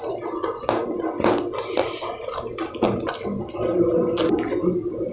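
Bare fingers mixing and scooping spiced rice on a steel plate: soft squishing, with a few sharp clicks of fingers against the metal, the two loudest close together about a second in.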